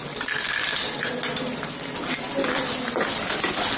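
Raw peanuts tipped into hot oil in a steel kadai, sizzling loudest about half a second in as they land among the frying mustard seeds and urad dal. They are then stirred with a wooden spatula over a steady frying hiss, with scattered scrapes and knocks against the pan.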